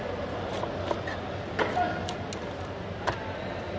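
A knife cutting tuna into steaks on a wooden chopping block: about four sharp knocks of the blade and chunks striking the board, over a steady background hum.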